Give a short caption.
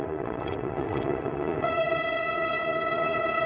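ADtranz DE2000 diesel-electric locomotive hauling a passenger train, its engine and running noise growing steadily louder as it approaches.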